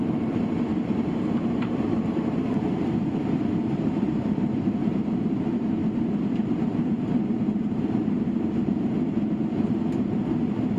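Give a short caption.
Steady in-flight cabin noise of a Boeing 767-300ER, the drone of its Rolls-Royce RB211 engines and the rush of air past the fuselage heard from a seat over the wing.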